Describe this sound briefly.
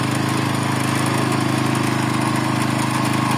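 Small petrol engine of a garden tiller running steadily under load as it works through firm, compacted soil.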